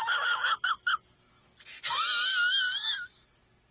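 A man's high-pitched, strained voice: a quick run of short squeaky pulses, then after a pause one long wavering high note.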